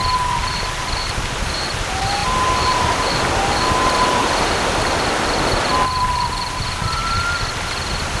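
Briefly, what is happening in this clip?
Short whistled chirps from birds, some sliding up or down in pitch, scattered through a background of hiss. Under them runs a steady, high, finely pulsing tone.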